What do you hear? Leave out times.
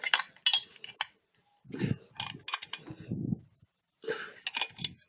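Irregular metallic clinks and rattles of a wrench, nuts and a loose saw chain being handled while a chain sprocket and bar are bolted onto a homemade electric saw.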